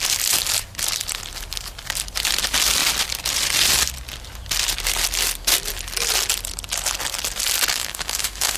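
Plastic packaging bag crinkling and tearing as a new lawnmower air filter is unwrapped, in irregular rustles throughout.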